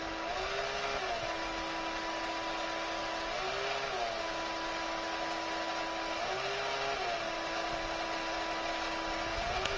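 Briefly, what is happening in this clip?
Battery-operated 1988 Cheng Ching Toys Jumbo Jet CS-74 toy airliner running its motor and gear mechanism.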